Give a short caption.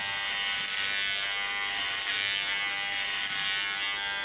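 Cordless electric hair clipper with a clipper comb running with a steady buzz.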